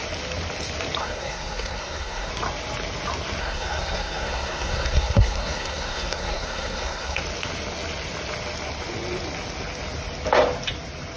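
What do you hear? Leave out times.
Breadcrumb-coated pork fillets frying in hot oil in a pan: a steady sizzle with small crackles and pops.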